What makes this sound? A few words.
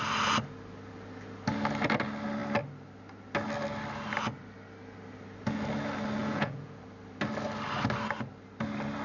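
stepper motor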